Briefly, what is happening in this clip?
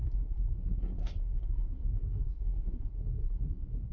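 1967 Chevrolet V8 car running at road speed, heard from the car: a steady low engine drone with road and wind noise.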